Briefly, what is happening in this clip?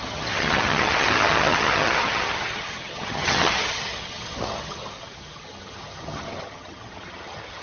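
Small ocean waves washing up onto a sandy beach.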